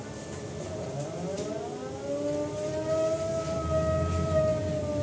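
AKSM 321 trolleybus's electric traction motor whining as it accelerates away from a stop: a rising whine of several tones that climbs for about two seconds, then holds steady and begins to ease near the end, over a low rumble of the moving vehicle.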